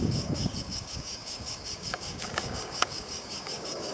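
Insects chirring in a fast, even pulsing, with a few short clicks and some low rumble beneath.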